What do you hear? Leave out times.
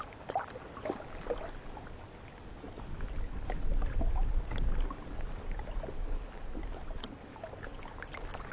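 Small lake waves lapping and splashing in irregular groups.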